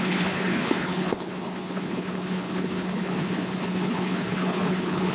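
Steady rush of a fire hose stream over a constant engine hum. Two sharp clicks come a second or so in, the second one loud.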